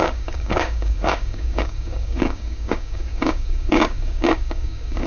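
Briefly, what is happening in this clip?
Close-miked biting and crunching into a hard white chalky lump.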